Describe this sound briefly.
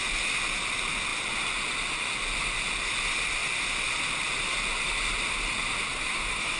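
Steady rush of whitewater rapids around a kayak, with a few brief louder splashes.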